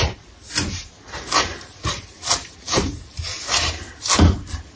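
Kitchen knife chopping parsley on a plastic cutting board: a run of short knocks, about two a second, the loudest a little past four seconds in.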